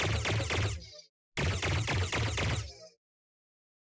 Sound effects > Other
06 - Weaponry - T-51 Carbine B
Hi-tech carbine. Burst fire.